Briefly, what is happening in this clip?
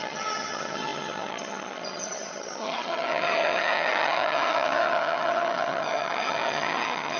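Basketball game in a large echoing hall: the ball bouncing on the wooden court in short knocks, under a steady mix of shouting voices from players and spectators.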